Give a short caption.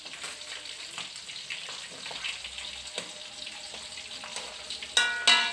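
Tongkol (mackerel tuna) frying in shallow oil in an aluminium wok: steady sizzling with scattered crackling pops as the fish are turned with a metal spatula.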